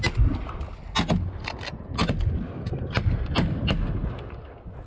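Shotguns firing a rapid volley of about ten shots in the first four seconds, several guns going off close together, then it stops.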